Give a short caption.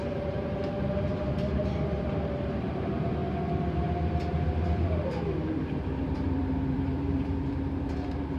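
Inside a NABI 31 LFW bus under way.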